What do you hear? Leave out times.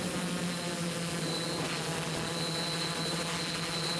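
Quadcopter's electric motors and propellers running steadily as it hovers, picked up by the camera it carries: a steady hum that shifts slightly in pitch now and then.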